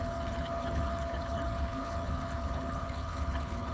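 Chilled wort pouring in a steady stream from a plate chiller's outlet hose into a plastic fermenting bucket, over a steady hum.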